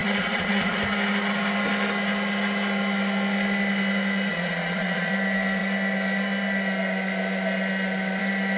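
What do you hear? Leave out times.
Electric blender running steadily at one speed: a constant motor hum and whine.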